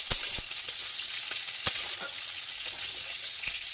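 Raw green banana and potato pieces sizzling steadily as they fry in hot oil in a metal kadai, while a metal spatula stirs them, clicking and scraping against the pan about seven times.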